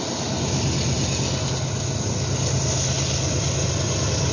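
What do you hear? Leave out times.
Norfolk Southern diesel locomotives, including the Norfolk & Western heritage GE ES44AC 8103, passing at track speed on a freight train.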